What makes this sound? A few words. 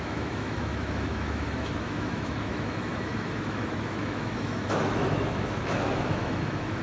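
factory machinery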